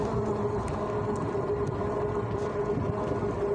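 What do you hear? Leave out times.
Small motor vehicle running steadily along a paved road: a constant motor whine over road rumble, with a few light rattling clicks.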